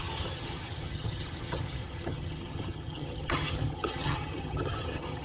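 A spoon stirring carrot halwa in a pan, with a few light clicks of the spoon against the pan, the sharpest about three and a half seconds in.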